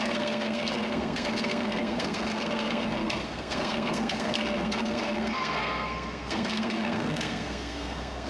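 Charcoal briquetting machine running, its screw extruder pushing out charcoal sticks: a continuous dense rattling clatter over a steady motor hum that fades and returns every few seconds.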